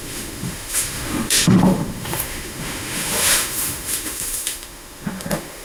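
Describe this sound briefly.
Woodworking glue-up handling noises.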